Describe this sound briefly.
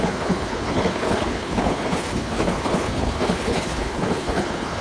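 Limited express electric train of coupled 681 and 683 series cars passing through a station at speed without stopping: the wheels and running gear rumble and clatter past, loud and steady.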